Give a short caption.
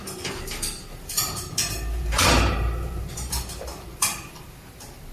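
Cockatiels pecking and cracking soaked, sprouted wheat grains in a plastic feed dish: a scatter of small clicks and taps.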